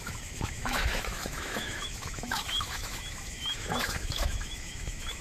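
Steel plates being rinsed and rubbed by hand in shallow water: faint splashing and scrubbing noises. Night insects chirp in the background in a steady run of short, high chirps.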